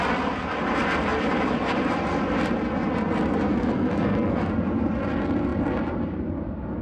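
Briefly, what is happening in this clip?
Boeing F-15QA twin-engine jet fighter passing close by, its engines loud with a crackling edge.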